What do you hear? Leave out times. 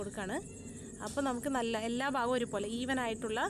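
A woman's voice speaking, over a steady high hiss.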